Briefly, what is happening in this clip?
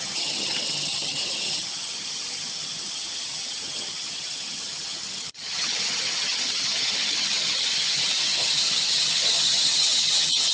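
Steady, high-pitched hiss of a rainforest insect chorus.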